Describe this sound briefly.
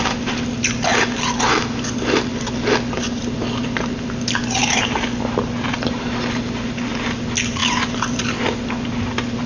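Mouth-close crunching and chewing of packed humidifier frost snowballs: irregular crisp crunches as the frost is bitten and chewed. The frost is wet, not the dry, squeaky kind. A steady low hum sits underneath.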